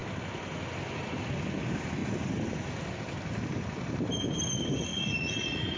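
Street traffic with motorcycles passing, a steady rumbling noise. From about four to six seconds in, a brief high-pitched squeal rings over it.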